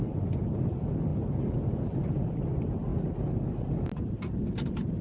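Steady low rumble of an airliner cabin in flight, the engine and air-system noise filling the cabin. A few light clicks of the wooden spoon against the paper meal box come near the end.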